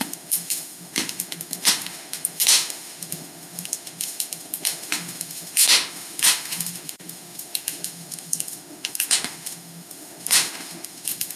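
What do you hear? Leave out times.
Wood fire crackling in a stove: sharp, irregularly spaced pops and snaps, some much louder than others, over a steady low hum.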